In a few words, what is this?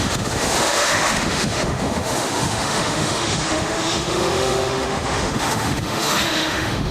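kart engine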